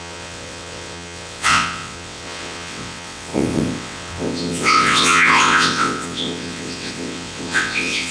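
Water splashing and dripping in a glass bowl as soaked gelatin sheets are lifted out and squeezed by hand, loudest a little past the middle, with a few more drips near the end. A single sharp click comes about one and a half seconds in.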